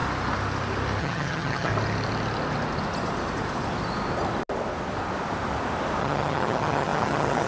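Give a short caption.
Steady road traffic noise.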